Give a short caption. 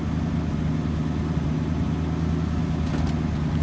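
1966 Ford N700 truck's engine running steadily at a fast idle, powering the hydraulic hoist as the dump bed is raised.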